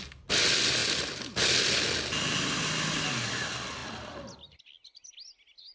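Electric food chopper grinding cooked peanuts and sesame seeds into crumbs. It runs in three pulses, the last one longer and getting gradually quieter. Birds chirp faintly after it stops.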